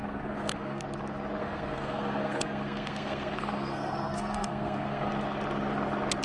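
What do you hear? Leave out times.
Helicopter flying slowly while towing a power-line pulling rope, its rotor and turbine making a steady drone.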